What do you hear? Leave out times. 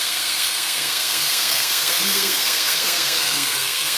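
A 2000-watt CHAOBA hand-held hair dryer blowing a steady rush of air while a round brush styles the hair, the rush dipping briefly now and then as the dryer is moved about the head.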